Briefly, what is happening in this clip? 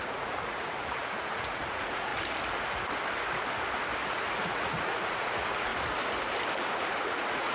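Dunajec River water rushing and rippling over shallows past rocks.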